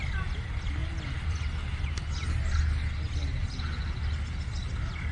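Birds chirping, many short calls sliding up and down in pitch, over a steady low rumble.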